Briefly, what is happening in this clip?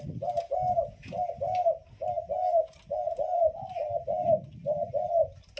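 Caged spotted doves cooing, a six-month-old bird starting to coo against a rival. The coo phrases come in scattered runs.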